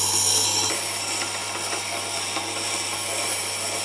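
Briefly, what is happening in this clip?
Water poured from a plastic bottle splashes into the trough of a Scheppach wet stone grinder. After a short break, the grinder's motor runs with a steady low hum as its whetstone turns through the water.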